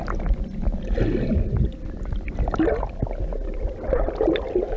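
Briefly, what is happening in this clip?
Underwater sound picked up by a camera just plunged into the sea.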